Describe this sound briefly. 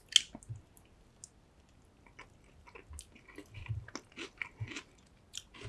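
Close-miked eating sounds: chewing and biting on a cheeseburger and chicken nuggets, heard as scattered short clicks and soft thumps.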